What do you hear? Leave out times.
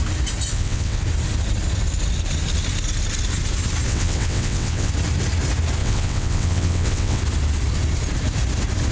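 Freight cars of a Herzog ballast rock train rolling past close by: a steady low rumble of steel wheels on rail, with occasional sharp clacks.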